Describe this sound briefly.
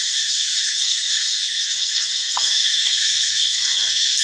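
Steady chorus of insects, a high drone in several pitches at once.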